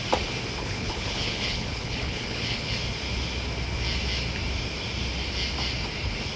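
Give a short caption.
Crickets and other night insects calling together.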